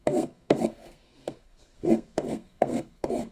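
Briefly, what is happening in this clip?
A flat hand file is stroked back and forth across the teeth of a metal sprocket wheel from an Armortek 1/6-scale Tiger 1 model, deburring the sharp edges off the cogs.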